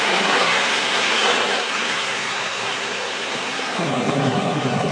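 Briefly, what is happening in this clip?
Chevy 350 small-block V8 running, heard from the exhaust end. It is blipped up and down a few times.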